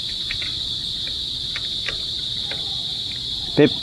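Steady high-pitched insect chorus, like crickets, with a few faint light clicks from a multi-tool turning the brake caliper bolts.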